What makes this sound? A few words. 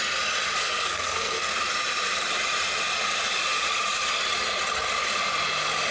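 wood lathe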